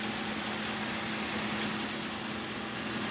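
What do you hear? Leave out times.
New Holland 8070 combine harvester running while its unloading auger discharges threshed paddy.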